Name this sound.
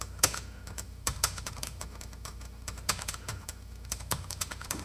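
clicking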